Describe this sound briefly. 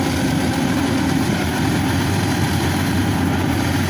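Rice combine harvester's engine and threshing machinery running steadily while it harvests, a continuous mechanical drone with an unchanging pitch.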